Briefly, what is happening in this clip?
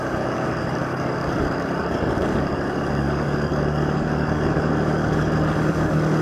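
Motorcycle engine running on the move.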